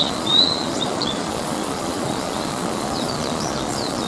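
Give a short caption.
Male blue-and-white flycatcher singing.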